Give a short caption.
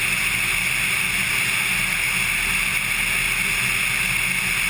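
Cessna 182's six-cylinder piston engine and propeller droning steadily in level cruise flight, heard from on board the aircraft; loud and unchanging throughout.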